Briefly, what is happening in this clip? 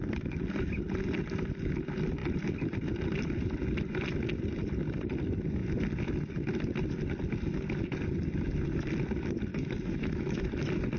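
Vehicle driving fast along a rough dirt forest track: a steady, heavy low rumble of engine and running gear.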